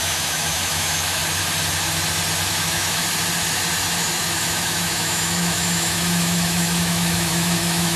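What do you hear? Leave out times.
GE CF34-8E turbofan on an Embraer E175, run on the ground with its cowl doors open.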